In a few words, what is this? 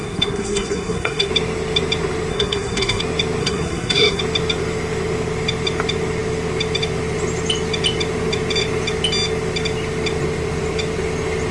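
dosimeter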